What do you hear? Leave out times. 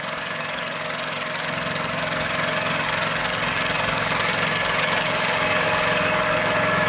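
Bitelli BB650 asphalt paver's diesel engine running steadily as it paves, with steady high whines over the engine noise.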